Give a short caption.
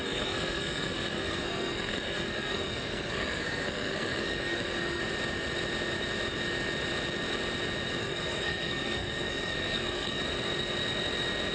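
Honda VFR800 motorcycle's V4 engine running at speed over heavy wind and tyre roar.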